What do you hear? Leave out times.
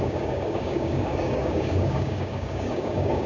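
Passenger train running at speed, heard from inside the coach: a steady low rumble of wheels on rails.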